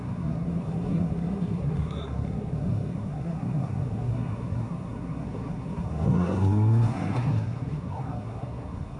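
Street traffic: car and motorcycle engines running at low speed around a busy plaza, with one vehicle passing close about six seconds in, its engine briefly the loudest sound.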